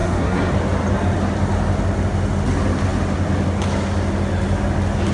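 Steady low hum of a large indoor sports hall, with a couple of faint knocks and a short high squeak near the end.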